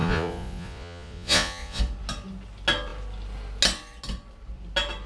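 A spoon clinking against a bowl and a stainless steel pan as cooked broad beans are spooned out: a series of sharp clinks, roughly one a second, with smaller scrapes between them.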